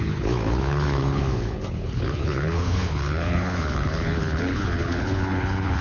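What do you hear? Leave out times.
Enduro dirt bike engines revving hard up and down under load in loose sand, their pitch sweeping up and falling back again and again.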